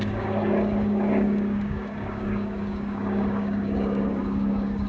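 A steady motor hum at an even, unchanging pitch.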